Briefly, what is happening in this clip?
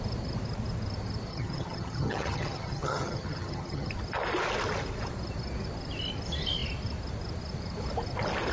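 Insects chirring steadily at a high pitch over a quiet background, with about eight brief soft swishes scattered through.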